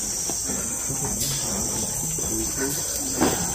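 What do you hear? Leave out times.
Steady high-pitched insect chorus, with a few faint knocks in the foreground.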